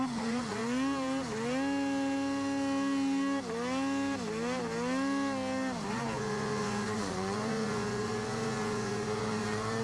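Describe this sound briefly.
Two-stroke mountain snowmobile engine under load in deep powder.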